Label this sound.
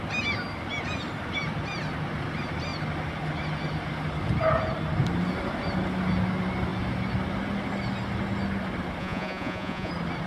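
traffic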